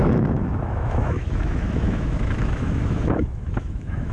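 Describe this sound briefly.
Loud wind buffeting on a GoPro's microphone during a fast mountain-bike descent.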